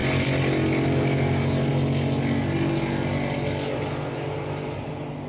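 A motor engine running steadily, slowly growing fainter as it moves away.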